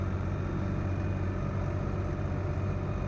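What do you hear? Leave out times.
IHC 633 tractor's diesel engine running steadily as the tractor is driven, with many even engine tones.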